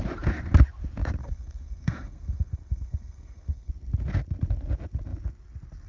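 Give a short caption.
Low, irregular thumping rumble, typical of a hand-held phone microphone being rubbed and shifted. A few sharp clicks come through.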